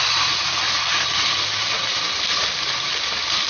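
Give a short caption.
Pieces of silver catfish sizzling and crackling as they fry in a glass saucepan over a gas flame, with louder spurts of sizzle now and then as more pieces go into the pan.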